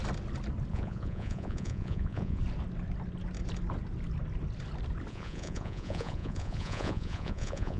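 Wind buffeting the microphone outdoors, a dense low rumble with a faint steady drone underneath that fades about halfway through.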